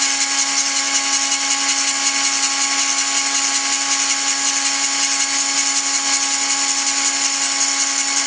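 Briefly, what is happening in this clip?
Dremel-type rotary tool driving a shop-made tool post grinder spindle by a belt, grinding the jaws of a mini lathe's three-jaw chuck: a steady whine with a hiss, unchanging throughout.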